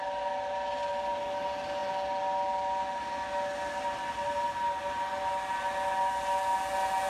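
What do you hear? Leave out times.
The whistle of the Peppercorn A1 Pacific steam locomotive 60163 Tornado, stuck open and sounding one unbroken chord of several notes. It grows steadily louder as the engine approaches.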